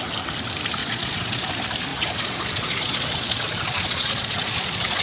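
Water from a small spring pouring off a rock lip and splashing onto stones: a steady trickle that grows slightly louder.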